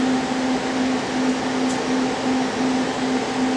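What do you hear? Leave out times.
Steady machine hum inside a passenger train coach: a constant low tone with a fainter higher tone over an even rushing noise.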